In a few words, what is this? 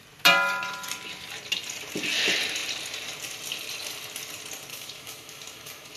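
frying egg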